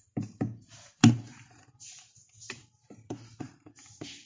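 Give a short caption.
Chicks pecking at feed crumbs on a hard plastic floor: quick, irregular taps in clusters.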